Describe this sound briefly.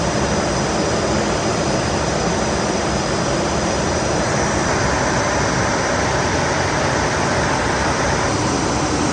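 Steady rush of airflow and engine noise inside the cockpit of an Embraer business jet in flight, with a few faint steady tones in it. The noise changes slightly in character a few times.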